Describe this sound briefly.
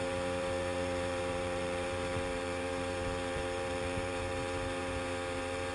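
Outboard motor running steadily at speed, driving a small aluminium boat across the water: a constant hum with a strong whining tone.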